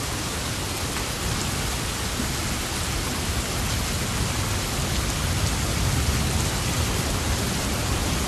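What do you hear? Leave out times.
Steady rain falling.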